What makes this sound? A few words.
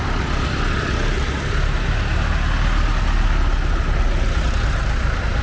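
tractor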